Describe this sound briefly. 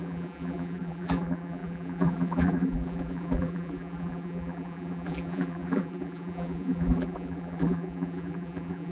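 A fabric motorcycle saddle bag being handled: nylon rustling and scraping, zips being pulled and buckles and zip pulls clicking in short scattered bursts, over a steady low hum.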